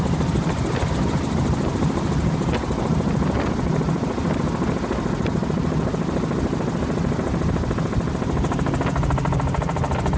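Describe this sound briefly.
Light helicopter's engine and rotor running steadily, heard from inside the cabin as a continuous low hum.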